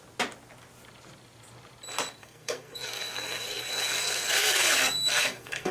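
Cordless drill-driver driving a coarse-thread screw into the plastic air-cleaner housing of a small mower engine: a few light clicks, then the driver's motor runs for about two seconds, getting louder before it stops.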